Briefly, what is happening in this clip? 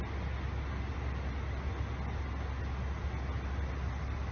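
Steady, deep rushing noise of an airliner cockpit at cruise altitude: constant airflow and engine noise with no change.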